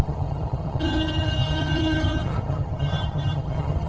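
A vehicle horn sounds one steady note for about a second and a half, then gives a shorter, fainter honk about a second later. Underneath, a motorcycle engine runs at low speed.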